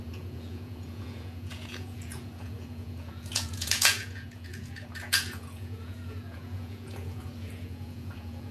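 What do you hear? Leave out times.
Eating sounds from hand-eaten golgappa (crisp pani puri shells).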